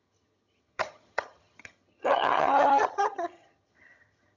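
Hand claps of a two-person clapping game: three sharp claps, the first about a second in, then a loud burst of voices with a few more claps mixed in.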